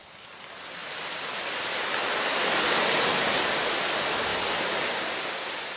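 Surf from a wave washing up a sandy beach: the rush swells for about two seconds, peaks a little past the middle, then slowly fades.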